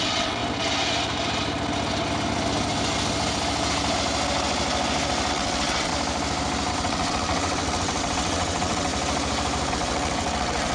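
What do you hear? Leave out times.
Engine-driven homemade circular saw bench running steadily while a sengon wood plank is fed lengthwise through the blade.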